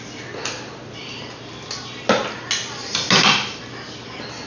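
Crab legs being cracked and picked apart by hand over a metal plate: a few sharp cracks and clatters between about one and a half and three and a half seconds in, the last the loudest.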